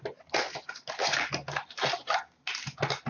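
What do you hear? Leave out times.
Hockey card packs being torn open and their wrappers crinkled, with cards handled between them.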